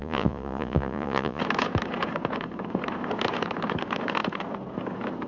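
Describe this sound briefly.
Hurricane-force wind blasting against a phone microphone: a constant rough rushing noise broken by many sharp buffeting gusts, with wind-driven spray and rain.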